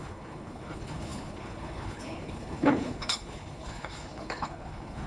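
Scattered clinks of dishes and utensils over a steady background din, with a louder, duller knock about halfway through.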